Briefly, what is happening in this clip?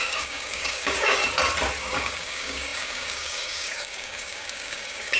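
Mutton pieces sizzling in hot oil in a metal pressure cooker, stirred with a long metal ladle that scrapes and knocks against the pot several times. The meat is being fried (bhuna) so that its water cooks off.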